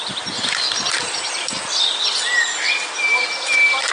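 Hands firming soil around planted lettuce seedlings and handling a plastic seedling tray and trowel: soft rustling and light clicks, with a sharp plastic click about four seconds in.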